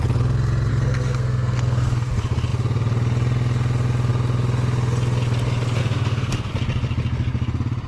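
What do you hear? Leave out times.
Yamaha ATV engine running at a low, steady speed as it tows a go-kart out of tall grass on a rope.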